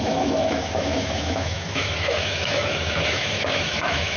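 Bone-in mutton pieces and onions sizzling in hot oil in an aluminium pressure cooker as a wooden spatula stirs them, with two sharp knocks of the spatula against the pot near the end.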